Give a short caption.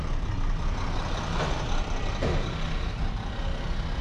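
Truck engine running steadily with a low rumble and a haze of noise.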